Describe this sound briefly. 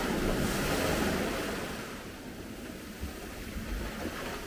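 Sea waves washing in on the shore in swells.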